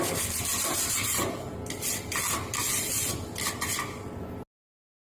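Stiff brush scrubbing a circuit board wet with isopropyl alcohol, cleaning the solder pads. It starts with a quick run of back-and-forth strokes, then slower single strokes about two or three a second, and cuts off suddenly near the end.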